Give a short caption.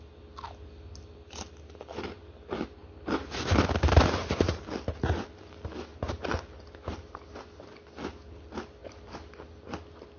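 Close-up chewing of a crunchy ice cream cone.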